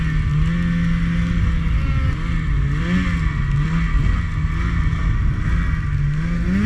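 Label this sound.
snowmobile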